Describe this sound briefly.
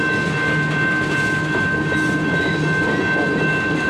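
Freight train's tank cars rolling steadily past on the rails with a continuous rumble and wheel clatter. A steady high ringing tone is held over it throughout.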